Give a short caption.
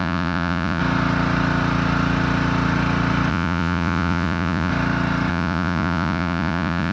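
Small petrol engines of a mobile detailing rig, a portable generator and a pressure-washer engine, running steadily.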